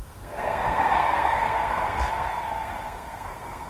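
A long, slow audible out-breath of a qi gong breathing movement. It starts about half a second in and fades away over about three seconds.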